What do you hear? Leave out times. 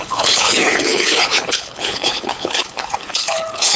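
Close-miked wet chewing and lip smacking while eating spicy braised fish.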